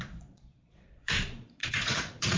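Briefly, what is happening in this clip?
Computer keyboard typing: quick, irregular key clicks.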